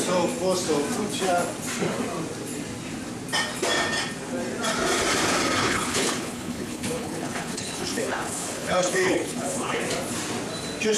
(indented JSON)
{
  "title": "Bergerhausen, Essen, Deutschland - zornige ameise",
  "date": "2010-05-17 18:45:00",
  "description": "drago restaurant in der zornigen ameise, zornige ameise 3, 45134 essen",
  "latitude": "51.43",
  "longitude": "7.06",
  "altitude": "62",
  "timezone": "Europe/Berlin"
}